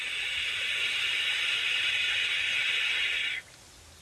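Long drag on a handheld vape: a steady hiss of air drawn through the device, cutting off suddenly near the end.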